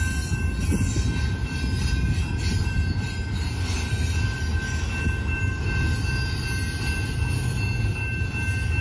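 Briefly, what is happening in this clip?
Canadian Pacific double-stack container train rolling past, its steel wheels rumbling and clattering on the rails, with steady high-pitched ringing tones held over the rumble.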